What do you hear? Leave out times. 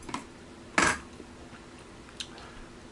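A person eating tteokbokki: chewing.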